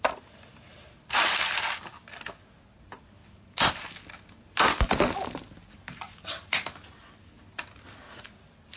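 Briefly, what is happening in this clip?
Hammer blows on a geode in a molded pulp tray: separate sharp knocks at irregular intervals.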